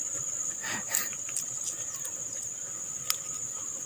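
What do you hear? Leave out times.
Insects chirring in a steady high-pitched drone.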